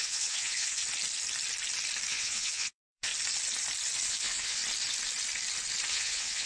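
Skin-on chicken thighs frying in hot oil in a pan: a steady sizzle. It starts after a moment's silence and cuts out for a fraction of a second about three seconds in, then carries on.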